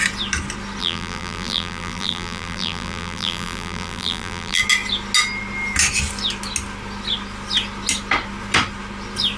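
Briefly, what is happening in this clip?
Metal spatula clinking and scraping against a nonstick pot while boiled potatoes are lifted out of the water, in several bursts of sharp clinks with a brief metallic ring.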